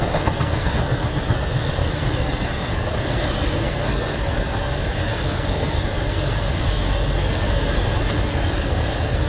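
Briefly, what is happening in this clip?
Intermodal freight cars, double-stacked container well cars and trailer flatcars, rolling past: a loud, steady rumble and clatter of steel wheels on rail.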